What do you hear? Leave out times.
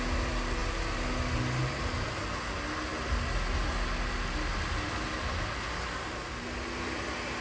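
Lifted mud truck engines running hard through stack exhausts.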